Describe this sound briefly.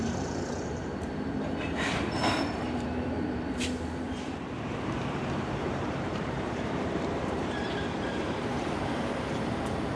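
Long freight train of loaded cars rolling past on the rails: a steady rumble and rattle of wheels and cars, with a few sharp clanks along the way.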